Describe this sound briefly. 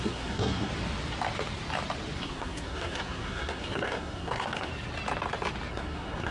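Scattered short rustles and clicks from goats nuzzling and mouthing at a person's hands and clothes, over a steady background noise.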